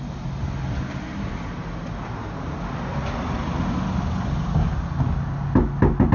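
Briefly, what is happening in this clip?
Steady hum of outdoor traffic.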